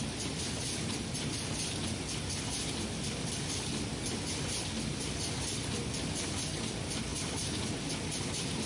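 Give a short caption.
Automatic polypropylene woven bag sewing line running, stitching bag tops and bottoms: a steady, loud mechanical clatter with a rapid, even ticking.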